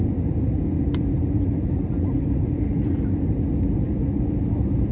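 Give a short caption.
Steady cabin noise of an Airbus A320 in flight, heard from a window seat over the wing: a low, even rumble of the jet engines and the airflow over the fuselage.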